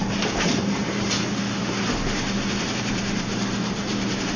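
Cardboard shipping box scraping and rustling as it is tipped and slid up off the boxed vacuum inside, a few short strokes in the first second and a half, over a steady low hum.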